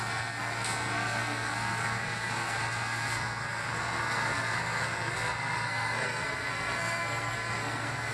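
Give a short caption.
Cabin noise of a Kinki Sharyo light rail vehicle under way: a steady low hum over an even rolling rumble, with a few faint clicks.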